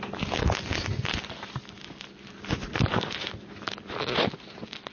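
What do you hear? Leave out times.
A series of irregular knocks and bumps, handling noise from the recording phone being picked up and moved.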